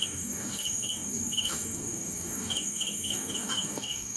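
Crickets chirping faintly in short trills of a few pulses each, repeating every half second or so, over a steady high insect drone.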